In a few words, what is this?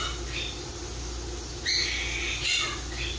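parrot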